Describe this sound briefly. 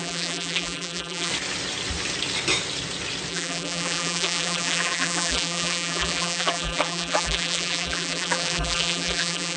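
Sliced onions sizzling steadily in hot oil in a wok as they are fried. A metal spoon stirs them, with a few sharp taps against the pan.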